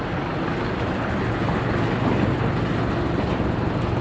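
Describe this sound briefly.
Street traffic: a steady wash of passing cars and heavier vehicles.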